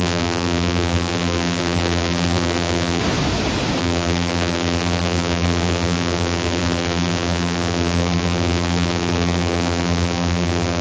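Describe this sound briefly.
Fast floodwater rushing in a torrent and breaking into spray against posts and walls, a dense, even rush of water noise with no lulls.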